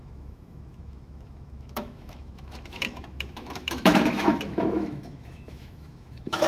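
Clicks, knocks and clatter of an HP Designjet 5500's vacuum fan unit being worked loose and pulled out of the printer, its housing and cables rattling against the frame. There is a single click about one and a half seconds in, a louder run of clattering in the middle, and a short burst near the end.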